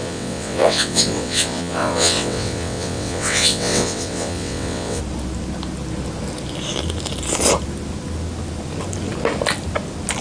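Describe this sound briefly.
Close-up eating sounds of crispy, chili-topped fried chicken wings: scattered crunching bites and chewing.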